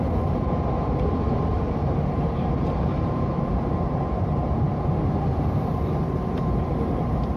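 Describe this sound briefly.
Odakyu 2000 series electric train running through an underground tunnel, heard from inside the front cab: a steady rumble of wheels and running gear with a steady high tone over it.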